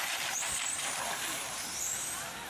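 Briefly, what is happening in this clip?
Radio-controlled on-road race cars running on the track, their motors whining high and gliding up and down in pitch as they speed up and slow through the corners.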